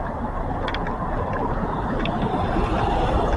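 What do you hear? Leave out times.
Street traffic noise.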